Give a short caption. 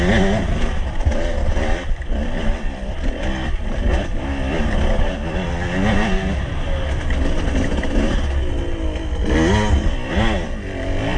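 Dirt bike engine running hard and revving up and down over and over as the throttle is opened and closed along a rough forest trail.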